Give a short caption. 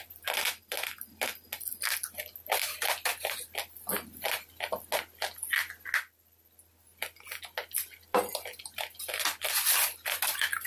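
Close-miked chewing and crunching of food.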